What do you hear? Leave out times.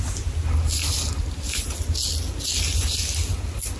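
Fingernails scratching a scalp thick with dandruff flakes, close to the microphone.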